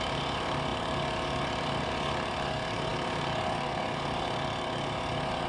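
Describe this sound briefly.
Wood chipper's engine running steadily.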